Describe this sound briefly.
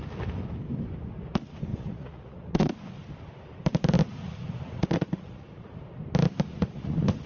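Italian daytime fireworks display: a dense barrage of shells and salutes bursting overhead.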